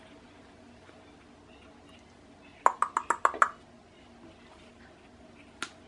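A quick run of about six sharp clicks a little under three seconds in, then a single click about two seconds later.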